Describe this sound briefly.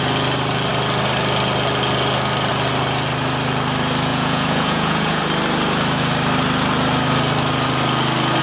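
Cold start of the Honda 11 hp single-cylinder engine on a Ransomes Bobcat 36-inch walk-behind mower: a few quick pulls of the recoil starter.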